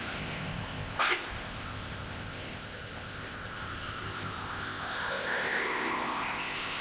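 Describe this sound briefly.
Road traffic on a wet highway: trucks, a bus and vans passing one after another, their tyres hissing on the wet pavement.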